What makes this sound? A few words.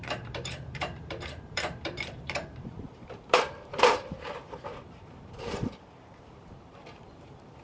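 engine hoist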